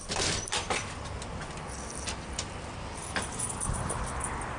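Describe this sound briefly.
A door latch and door being worked open.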